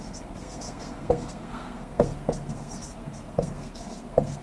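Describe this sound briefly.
Marker writing on a whiteboard: faint scratchy squeaks of the tip as it draws.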